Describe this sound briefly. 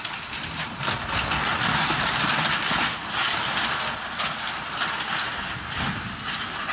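Tracked excavator demolishing a house.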